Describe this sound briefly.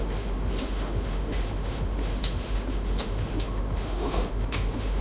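Eating sounds: irregular wet clicks and smacks of chewing slippery spicy glass noodles.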